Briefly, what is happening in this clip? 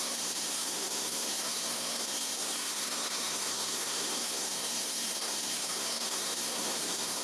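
Parpas CNC milling machine cutting Hastelloy X nickel alloy under flood coolant: a steady, unbroken rushing hiss of coolant spray and cutting, with a faint steady whine underneath.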